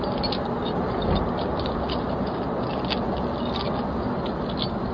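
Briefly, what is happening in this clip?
Steady hiss from a doorbell camera's microphone.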